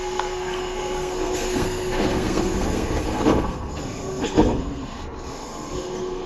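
Running noise of a Tobu commuter electric train heard from inside a passenger car: steady track rumble with a held tone from the traction equipment, and two louder knocks about three and four seconds in.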